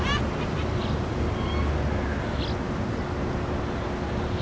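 Street ambience: a steady low traffic rumble with a faint steady hum, and a few short high chirps scattered through it.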